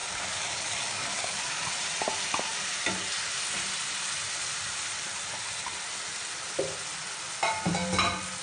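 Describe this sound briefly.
Soaked chana dal and its soaking water poured into hot oil and onion-tomato masala in a kadhai, sizzling steadily as it fries. A spatula stirs it, knocking against the pan a few times.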